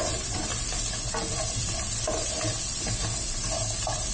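Chopped carrots, green beans and green chillies sizzling in a little oil in a nonstick kadai, stirred with a wooden spatula that scrapes across the pan about once or twice a second.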